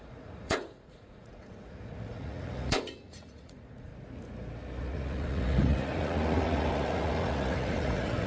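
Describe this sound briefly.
A hammer striking a hand-held steel punch against a steel crane part.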